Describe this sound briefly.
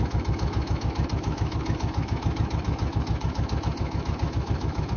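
A small wooden fishing boat's inboard engine running steadily, with a fast, even beat of firing strokes.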